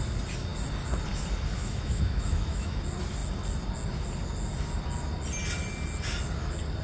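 Night insects chirping outdoors: a high, even pulse about three times a second, over a steady low rumble. A couple of short sharp sounds come about six seconds in.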